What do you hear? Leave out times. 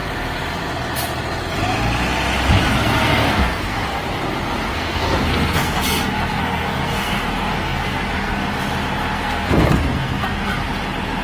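Freightliner M2 garbage truck with a Labrie Helping Hand side-loading arm running.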